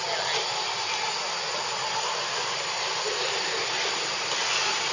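Steady high hiss of outdoor forest ambience, with no distinct calls or knocks.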